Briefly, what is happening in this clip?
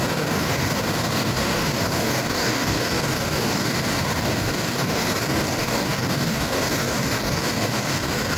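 Waterfall rushing steadily, its water cascading down a rock face into a pool.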